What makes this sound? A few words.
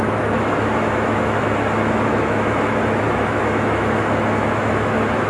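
diesel engine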